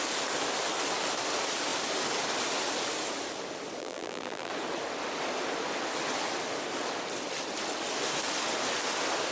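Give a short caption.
Small ocean waves breaking and washing up a sandy beach.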